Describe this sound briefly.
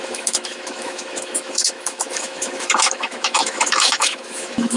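Parts of a 3D-printed plastic RC tank's running gear are handled and taken apart, giving scattered clicks and knocks.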